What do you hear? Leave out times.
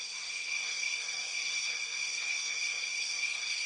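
Aircraft jet turbine running at a constant speed, a steady high whine of several tones that holds without rising or falling.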